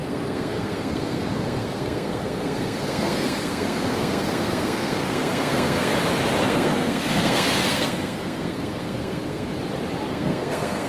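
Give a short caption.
Heavy storm surf crashing against a seawall, a continuous rush of breaking water and spray with wind.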